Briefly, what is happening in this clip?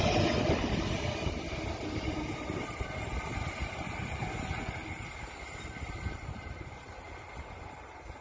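Tilt Train sounding its horn on approach.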